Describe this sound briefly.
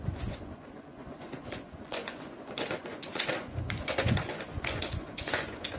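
Plastic balls rattling and rolling in the tracks of a cat's tower-of-tracks toy as kittens bat at them.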